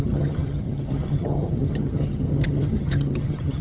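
Wind buffeting the microphone, a steady low rumble, with a few faint clicks in the second half.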